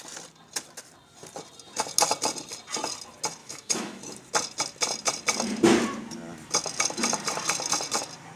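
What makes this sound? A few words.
bark chips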